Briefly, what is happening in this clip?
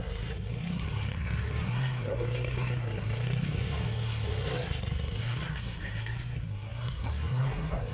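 Off-road 4x4 engine running under load and revving, with clattering and scraping as the vehicle works over the trail.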